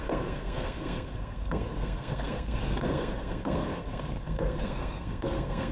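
Pen stylus tapping and scraping on the glass of an interactive display board as numbers are written, with a faint series of short clicks about once a second.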